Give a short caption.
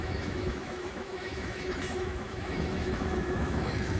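Loaded railroad tank cars of a freight oil train rolling past close by: a steady rumble of steel wheels on the rails, with a thin steady wheel squeal and occasional clacks as the wheels cross rail joints.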